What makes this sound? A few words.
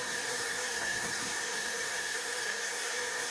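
power tool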